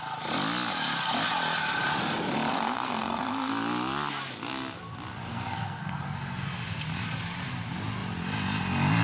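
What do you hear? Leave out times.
Enduro motorcycle engines revving hard off-road, several bikes heard in turn. The pitch rises and falls over and over as the riders work the throttle up rough climbs.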